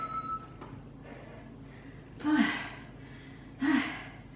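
A woman gasping for breath, out of breath from a high-intensity workout interval: two loud, voiced gasps about a second and a half apart, around the middle.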